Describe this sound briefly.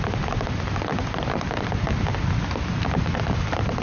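Heavy summer rain falling in a dense patter of drops.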